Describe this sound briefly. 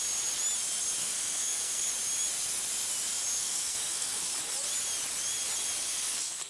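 High-speed handheld rotary tool with a small wire brush, cleaning the steel of a trailer ball coupler held in a vise.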